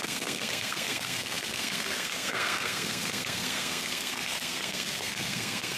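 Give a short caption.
Rain falling on a pond's surface: a faint, even patter with many scattered single drop ticks.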